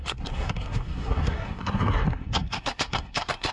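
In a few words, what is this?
airsoft rifle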